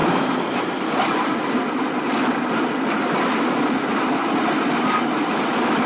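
Steady mechanical running noise with a quick, irregular clatter of clicks over it.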